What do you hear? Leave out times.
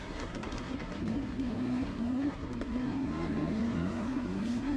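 Beta enduro motorcycle's engine heard from on board, revving up and down again and again as the rider works the throttle over rough dirt trail.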